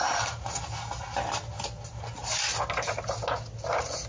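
A sheet of drawing paper being handled and lifted: scattered soft rustles and scrapes, with a sharper one right at the start and a longer rustle around the middle, over a low steady hum.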